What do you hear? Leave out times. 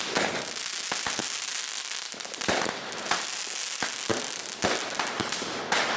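Consumer fireworks going off: rockets bursting amid dense, rapid crackling and firecracker bangs.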